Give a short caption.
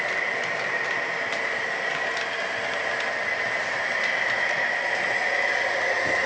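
Model OO-gauge A Class diesel locomotive hauling coaches around a layout, running with a steady high whine.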